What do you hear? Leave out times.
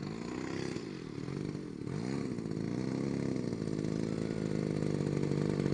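RCGF 55cc two-stroke petrol engine of a 30% scale P-51 Mustang model plane running at low speed as it taxis on grass, its pitch wavering.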